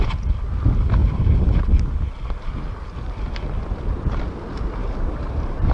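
Wind buffeting the microphone of a camera on a moving bicycle: a gusty low rumble, with a few faint clicks over it.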